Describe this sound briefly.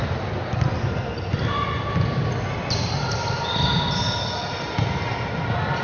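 A basketball game in a large gym: the ball bouncing on the hardwood court, with players' and spectators' voices echoing around the hall.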